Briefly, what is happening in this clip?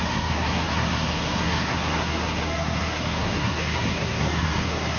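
Fire truck's diesel engine running steadily at close range, driving the pump that feeds the hoses, with water spraying and splashing on the wet pavement.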